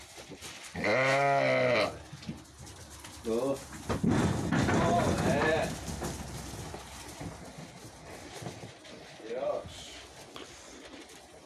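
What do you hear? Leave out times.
Latxa sheep bleating.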